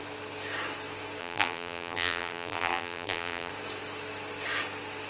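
A spoon stirring gravy in a nonstick kadai, tapping and scraping against the pan about six times, a second or so apart, over a steady background hum.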